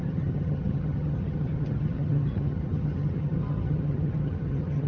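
Steady jet-engine noise inside the cabin of a Boeing 737 climbing after takeoff: an even low rumble with a thin, steady tone above it.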